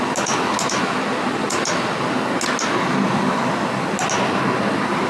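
Computer mouse buttons clicking faintly: five quick press-and-release pairs, spaced out over about four seconds, against a quiet room hiss.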